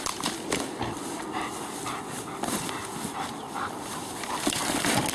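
A dog moving about, making irregular short clicks and scuffs, the loudest a little before the end.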